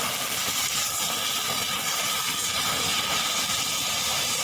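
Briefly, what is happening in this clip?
Oil sizzling and spitting in a small pan over a wood fire as coconut worms fry, stirred with a stick.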